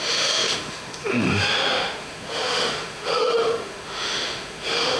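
A man breathing hard through his open mouth: about six quick, airy gasps and exhales roughly a second apart. He is panting against the burn of extremely spicy noodles.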